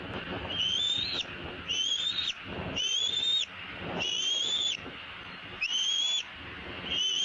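Juvenile bald eagle giving a series of seven high, thin whistled cries, each about half a second long and rising slightly, roughly one a second.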